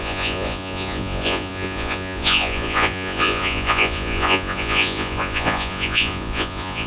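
Close-miked chewing of a stuffed cabbage roll, with soft, irregular wet mouth clicks and smacks.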